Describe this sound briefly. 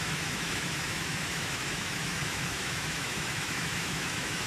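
Steady rush of a small waterfall pouring over rock into a shallow pool.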